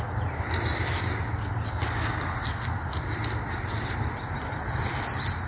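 A small bird chirping now and then, about five short high notes, over a steady low hum, with faint soft rustles.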